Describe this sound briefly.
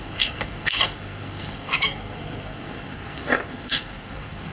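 Scattered small metallic clicks and clinks, some louder than others, from a brass Mul-T-Lock Junior lock cylinder being worked with steel tweezers and its parts set down on a wooden pin tray.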